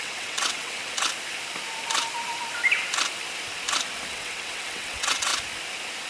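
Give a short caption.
Camera shutters firing in rapid bursts, over and over, with a few short high bird calls in between.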